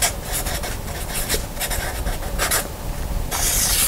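Marker pen writing and drawing on a paper pad: a series of short, soft scratchy strokes, then a longer stroke near the end as a circle is drawn.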